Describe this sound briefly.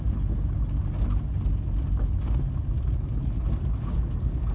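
Vehicle driving along a dirt road: a steady low engine and tyre rumble with scattered knocks and rattles from the rough surface.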